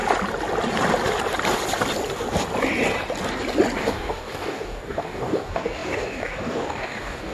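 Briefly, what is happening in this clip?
Water splashing and lapping at the river's edge as a large fish is hauled in on a hand line and thrashes in the shallows.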